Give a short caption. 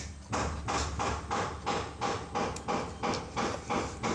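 Close-miked chewing of a mouthful of instant noodles.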